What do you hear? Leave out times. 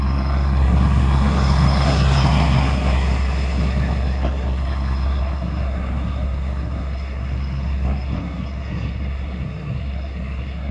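KiHa 120 single-car diesel railcar departing: the diesel engine works harder as it pulls away.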